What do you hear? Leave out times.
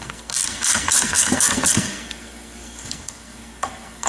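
Hand screwdriver driving small screws into a plastic fuse-box case and circuit board, heard as two runs of rapid clicking with scattered single clicks between.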